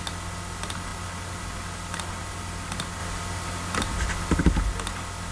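Scattered single clicks of a computer mouse while drawing dimensions in CAD software, over a steady low electrical hum, with a louder knock about four and a half seconds in.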